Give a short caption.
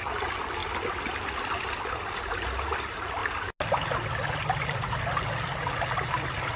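Shallow rocky stream flowing and trickling steadily over stones.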